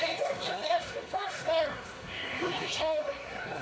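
Several voices shouting over each other, the words indistinct: coaches and spectators yelling during a wrestling bout.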